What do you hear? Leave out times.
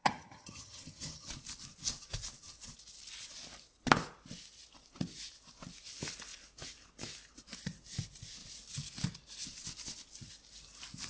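Rolling pin rolling out a rested pastry dough on a floured worktop.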